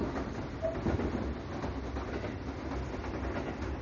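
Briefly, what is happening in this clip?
Cab-end interior sound of a diesel railcar under way: the engine runs with a steady low drone while the wheels click over rail joints at irregular intervals.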